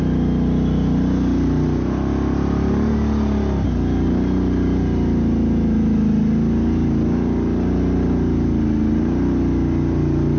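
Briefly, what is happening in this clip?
2017 Can-Am Outlander XMR 1000 ATV's V-twin engine with a Big Gun exhaust, running under steady throttle while riding.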